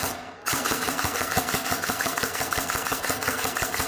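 Phylax MK18 S-AEG electric airsoft rifle firing full-auto: a rapid, even stream of shots from the gearbox cycling. A burst tails off at the start, and after a brief pause a long burst starts about half a second in.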